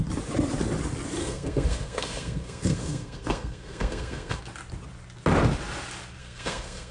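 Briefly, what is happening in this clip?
Cardboard shipping box opened by hand: flaps and packing cardboard rustling and scraping.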